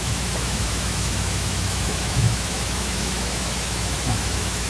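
Steady hiss with a low electrical hum, the open microphone and sound system's noise floor, with a couple of faint knocks, one near the start and one about halfway through.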